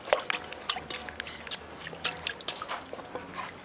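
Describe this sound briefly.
A puppy splashing and pawing at water in a steel bowl.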